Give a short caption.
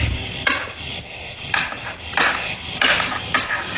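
About nine sharp taps and clicks at irregular intervals.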